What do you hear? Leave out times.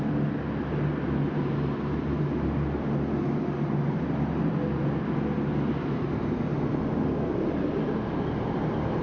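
Two coupled V/Line VLocity diesel multiple units pulling out of the platform and passing close by.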